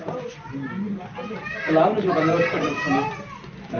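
Several people talking at once, indistinct overlapping chatter with some higher voices, loudest around the middle.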